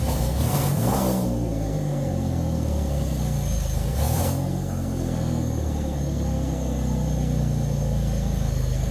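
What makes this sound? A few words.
car engine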